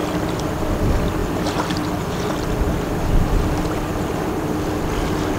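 Steady low rumble with a faint, even hum: the ambient sound of a large cruise ship under way in harbour, with a few faint high ticks over it.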